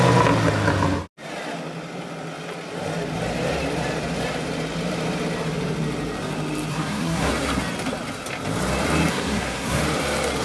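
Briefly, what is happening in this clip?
UAZ-469 off-road vehicle's engine revving hard under load, its pitch climbing, as it works through mud.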